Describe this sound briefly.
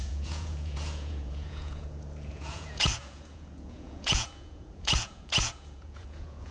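Airsoft gun firing single shots, six sharp pops in all.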